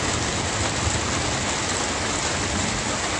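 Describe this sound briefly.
Steady rain.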